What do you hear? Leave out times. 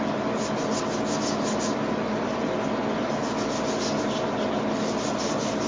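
Motor-driven wire wheel running with a steady hum while a rusty chef's knife blade is worked against it, scratching in quick repeated strokes as the wire strips rust and residue from the steel.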